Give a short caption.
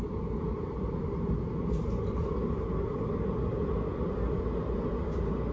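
Steady rumble of a tram in motion, heard inside its passenger compartment: wheels running on the rails and the drive underneath.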